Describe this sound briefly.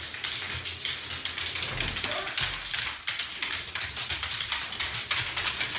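A dog's claws clicking and tapping rapidly and irregularly on a hardwood floor as it moves about, over a low rumble.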